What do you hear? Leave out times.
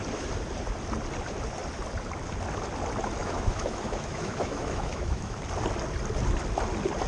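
Wind buffeting the microphone over the steady rush and splash of water along a sailing boat's hull as it moves.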